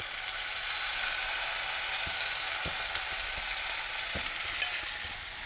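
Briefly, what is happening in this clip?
Tandoori-marinated chicken pieces sizzling in hot oil in a non-stick frying pan.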